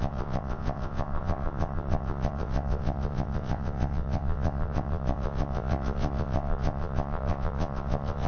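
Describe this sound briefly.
No-input mixer feedback.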